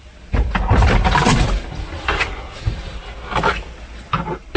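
Hard plastic RC truck body being lifted and set down onto an RC chassis: a burst of rubbing and clatter lasting about a second, followed by a few lighter knocks as it is settled in place.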